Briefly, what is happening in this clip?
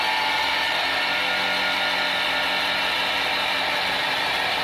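A tool-post grinding wheel grinds the face of a truck clutch pressure plate spinning on a lathe, resurfacing it.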